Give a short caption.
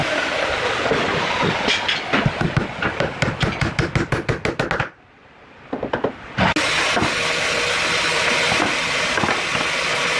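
Woodworking power tool at work.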